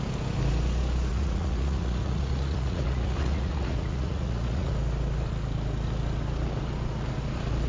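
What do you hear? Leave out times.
Motorcycle engine running steadily while riding, with wind and road rumble.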